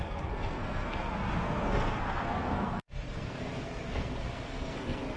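Wind buffeting a bike-mounted camera's microphone while riding up a steep wet climb: a steady low rumbling noise that drops out for an instant about two and a half seconds in.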